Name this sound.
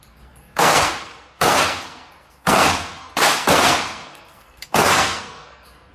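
gunshots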